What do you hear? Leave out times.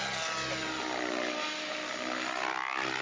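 Electric 700-size RC helicopter in flight.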